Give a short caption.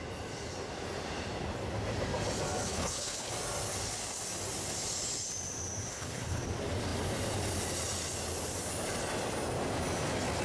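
Norfolk Southern intermodal freight train rolling past close by: steady rumble and clatter of the cars' wheels on the rails, with short high-pitched wheel squeals several times.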